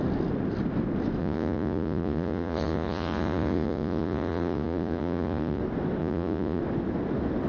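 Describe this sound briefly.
Steady wind rush over the onboard camera's microphone as a Bixler 1.1 RC plane flies, with a faint wavering hum underneath from its electric pusher motor and propeller.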